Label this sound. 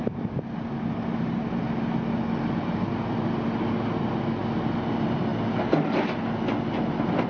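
wrecker engine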